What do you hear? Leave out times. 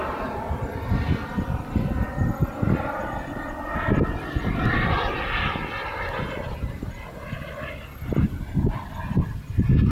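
Model T-45 Navy Hawk jet flying by, its jet noise swelling and sweeping in pitch as it passes.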